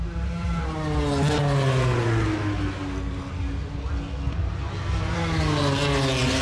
british motorcycle grand prix 2019 ... moto grand prix ... free practice one ... some commentary ... lavalier mics clipped to bag ... background noise ... the disco in the entertainment zone ...
East Midlands, England, UK, 23 August